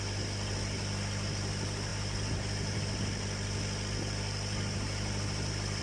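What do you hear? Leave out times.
Boat engine running steadily under way, heard on board: a constant low drone with a thin high whine above it.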